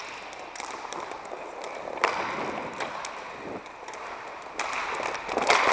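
Inline skate wheels rolling and grinding on a plastic sport-court floor, heard close up as the camera wearer skates, with sharp clacks from sticks and ball now and then; the loudest clacks come about two seconds in and again near the end.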